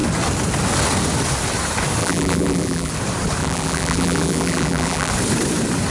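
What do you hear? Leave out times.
Loud wind noise buffeting the microphone of a skier going downhill, mixed with the hiss of skis on packed snow.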